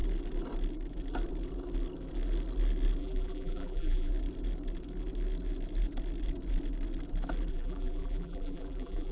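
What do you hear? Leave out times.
Steady engine drone from a moving road vehicle, with low wind rumble on the camera's microphone and a few short clicks or knocks.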